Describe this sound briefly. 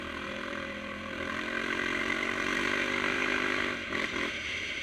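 Yamaha Grizzly 700 ATV's single-cylinder four-stroke engine running through an HMF aftermarket exhaust while riding.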